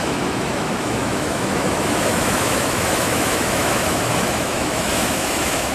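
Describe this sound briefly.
Heavy ocean surf breaking and churning in rough water, a loud continuous rushing roar.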